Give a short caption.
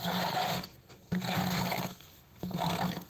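Wood being cut by hand in rhythmic rasping strokes.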